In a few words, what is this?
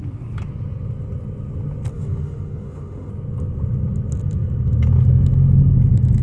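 car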